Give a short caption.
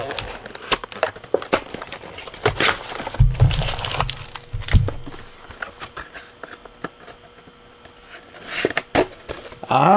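Foil trading-card packs being torn open and their wrappers crumpled: scattered tearing and crinkling rustles with a few dull knocks.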